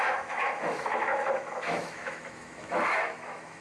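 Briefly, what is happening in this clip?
Model class 50 steam locomotive's steam sounds: a steady hiss.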